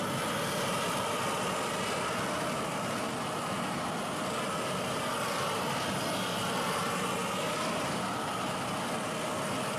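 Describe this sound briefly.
GrillBlazer GrillGun, a 400,000 BTU handheld propane torch, running with a steady roar as it burns off a grill's cooking grate.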